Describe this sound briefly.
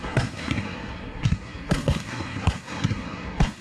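Aerial fireworks bursting one after another.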